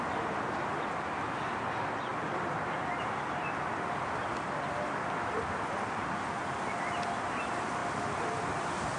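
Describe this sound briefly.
Steady outdoor background noise, an even hiss-like din with a faint steady hum and a few faint short chirps.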